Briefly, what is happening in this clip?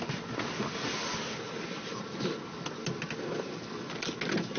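Scattered clicks and clunks of the Nissan 350Z's automatic gear lever being handled and moved in its gate.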